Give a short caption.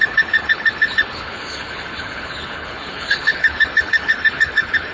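Plumbeous ibis giving its penetrating alarm call.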